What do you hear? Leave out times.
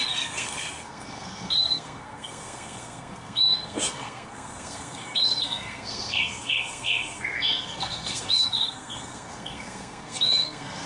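A bird chirping.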